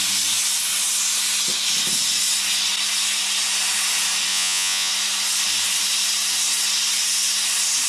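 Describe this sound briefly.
Hot-air plastic welding gun blowing a steady hiss of compressed air through its nozzle as it melts a polyethylene filler strip into a barrel seam, over a steady low hum.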